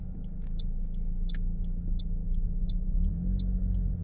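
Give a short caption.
Inside a moving car: steady engine and road rumble.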